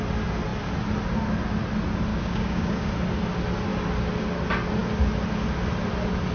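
Steady low mechanical hum under a constant background hiss, with a brief rising high chirp a little past the middle.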